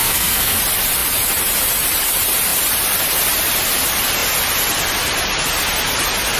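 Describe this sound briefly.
Steady white noise: an even, continuous hiss, played as a sleep aid for a baby.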